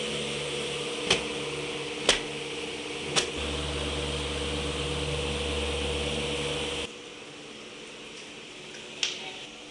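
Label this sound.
electric motor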